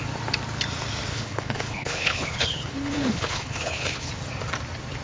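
Eating sounds: scattered crunches and clicks as crispy fried pork belly is bitten and chewed and chopsticks touch the plates, with a few short high chirps in the background.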